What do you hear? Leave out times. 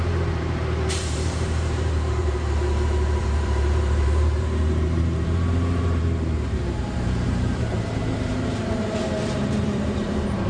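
Cummins-engined Volvo Olympian double-decker bus under way, its engine and ZF gearbox heard from inside on the upper deck.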